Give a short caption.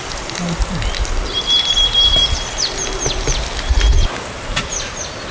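Small birds calling in the open air.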